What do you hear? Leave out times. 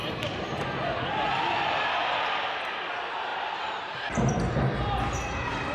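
Futsal game sounds on a hardwood gym court: the ball being kicked and bouncing on the floor, with players and spectators shouting, echoing in a large hall.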